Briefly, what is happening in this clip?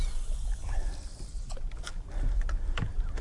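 Low wind rumble and water lapping against a small fishing boat, with a few sharp knocks.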